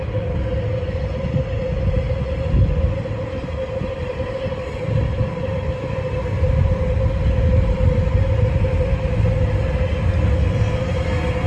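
Unrebuilt Bulleid West Country class steam locomotive 34092 City of Wells running slowly toward the listener, with a low rumble and a steady tone that grow louder as it nears. A single knock sounds about two and a half seconds in.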